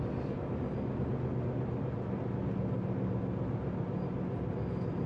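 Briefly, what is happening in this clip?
MAN TGX lorry's diesel engine and road noise heard from inside the cab while driving.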